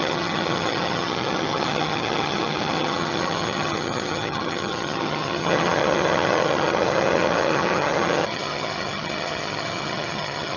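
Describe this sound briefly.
Propane gas burner running with a steady rushing hiss while it heats a steel hammer head to about 800 °C for hardening.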